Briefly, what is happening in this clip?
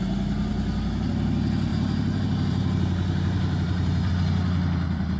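Engine of a 1985 Chevrolet C70 bulk feed truck driving slowly across grass. Its pitch rises as the truck gets under way and holds for a while.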